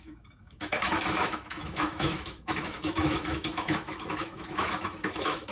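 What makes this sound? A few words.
lettuce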